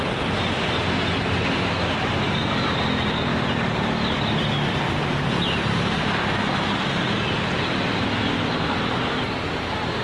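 Steady street ambience: a constant rumble of distant traffic with wind noise on the microphone.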